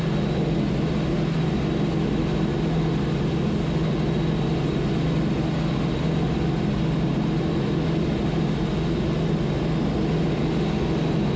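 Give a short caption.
Light helicopter in cruise flight heard from inside the cockpit: the engine and rotor drone runs steady and unchanging, with a faint high whine above it.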